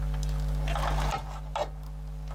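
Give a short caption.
Scattered small clicks and rattles of a Tanashin cassette deck mechanism being handled as a new rubber drive belt is threaded on, over a steady low hum.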